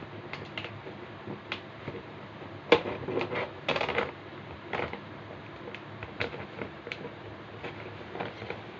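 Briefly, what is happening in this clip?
Stiff plastic packaging crinkling and crackling as it is handled.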